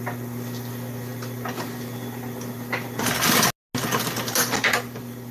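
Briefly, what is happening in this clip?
Industrial sewing machine with its motor humming steadily, and scattered clicks and clacks as the vinyl and machine are handled.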